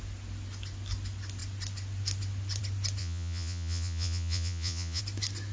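Small fine-tipped scissors snipping a tuft of fur into fine flock: many faint, quick, irregular snips.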